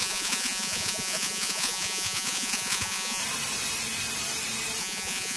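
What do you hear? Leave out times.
Five-axis waterjet cutting glass: a steady, loud hiss from the high-pressure jet, with a steady low machine hum underneath.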